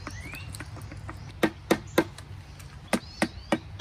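A hammer tapping a flat pry blade into the seam of a Peugeot BA10 transmission case to split the case halves: six sharp taps, three at a time about a third of a second apart, starting about one and a half seconds in. Faint bird chirps can be heard behind.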